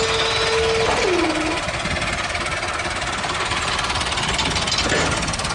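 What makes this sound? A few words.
engine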